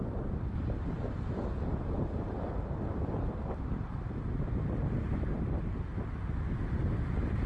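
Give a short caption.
Strong wind buffeting the microphone, with water rushing and splashing as sailing dinghies and windsurfers plane through choppy, wind-blown waves. The sound is a steady, gusty rush that rises and falls throughout.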